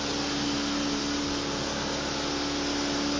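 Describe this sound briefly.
Pressure washer running with a steady motor drone.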